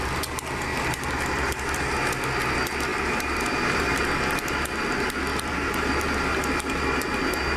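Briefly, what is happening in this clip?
Long N scale model train of passenger and freight cars rolling by, its wheels clicking over the track over a steady low hum.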